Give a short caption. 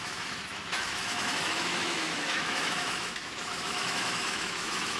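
An APSRTC Pallevelugu diesel bus running past on a dusty gravel road: dense, steady engine and tyre noise with a horn sounding at times. The sound breaks off and jumps abruptly several times between passes.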